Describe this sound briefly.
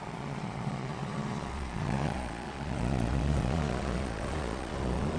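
Avtoros Shaman 8x8 all-terrain vehicle's engine running as it drives.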